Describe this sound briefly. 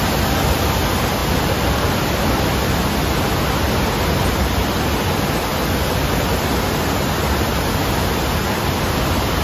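Steady rush of the thin sheet of water that an indoor wave-surfing machine pumps up its padded slope, a loud, even noise.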